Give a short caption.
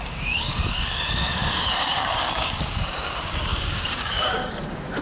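Traxxas X01 RC car's brushless motor whining at low throttle as the car creeps along.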